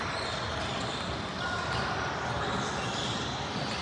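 Basketball gym ambience: a steady wash of distant voices and chatter echoing around a large hall, with a few faint clicks and knocks and no single loud event.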